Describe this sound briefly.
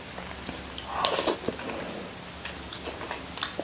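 Eating sounds from someone sucking the meat off a soy-braised salmon head: wet mouth smacks and chewing.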